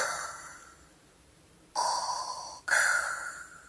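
Darth Vader's mechanical respirator breathing: a filtered breath trailing off at the start, then another full breath in and out about two seconds in.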